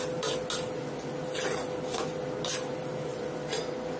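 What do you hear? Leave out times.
Wooden spatula stirring and scraping grated coconut and sugar around an aluminium kadai on a low flame, with frequent light knocks of the spatula against the pan.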